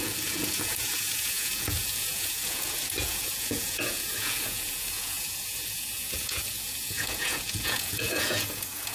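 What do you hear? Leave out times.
Pancakes sizzling in hot oil in a frying pan, with scattered light knocks and scrapes of a spatula and fork against the pan as they are turned and lifted out.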